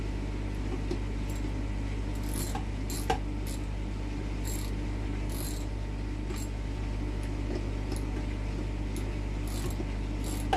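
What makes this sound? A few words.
ratchet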